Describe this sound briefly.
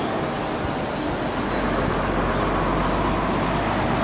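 Level-crossing warning bells ringing steadily while the crossing is closed, over the sound of road vehicles waiting and passing.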